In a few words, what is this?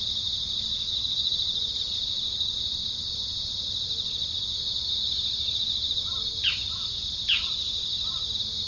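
birds and insects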